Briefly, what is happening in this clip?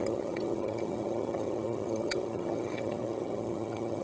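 Steady electric motor hum. A few light clicks come from pliers working the hook out of a small crappie.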